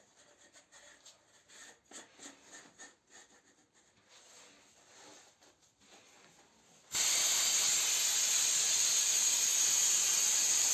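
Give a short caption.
Hand-held gravity-feed sandblasting gun blasting abrasive with compressed air.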